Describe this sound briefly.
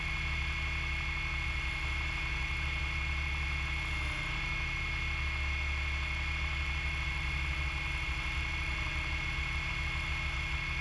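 Goblin 570 electric RC helicopter heard from on board in flight: a steady high whine from the motor and drivetrain over the rotor noise.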